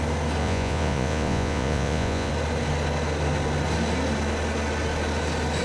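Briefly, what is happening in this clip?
Road roller's engine running with a steady low drone as the steel drum rolls slowly, with no distinct crunch or pop standing out.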